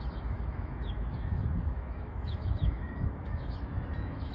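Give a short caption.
Small birds chirping, many short high calls scattered throughout, over an uneven low rumble.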